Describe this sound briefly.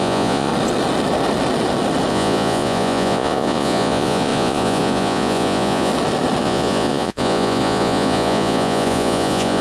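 Steady rushing background noise with no distinct events.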